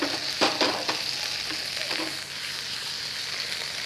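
Onion slices sizzling steadily in bacon fat in a frying pan, with a few short clicks of metal tongs against the pan about half a second in and again near the end.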